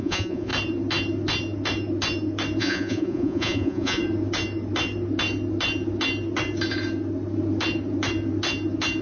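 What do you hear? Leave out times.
Hand hammer forging a red-hot knife blade on a steel anvil.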